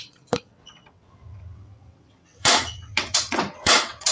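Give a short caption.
Cooking oil heating in a non-stick frying pan, spitting with sharp pops and short crackles.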